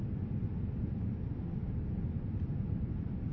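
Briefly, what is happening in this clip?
Steady cabin noise inside a Boeing 787-9 airliner in flight on its approach: an even, low rumble of airflow and engines heard through the fuselage, with no change in level.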